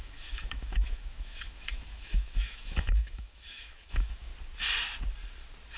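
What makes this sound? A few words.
climber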